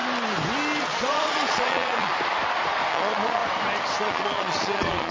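Hockey arena crowd: a loud steady din of many voices with individual shouts rising out of it, and a few sharp knocks of sticks and puck. The sound drops out abruptly for an instant near the end.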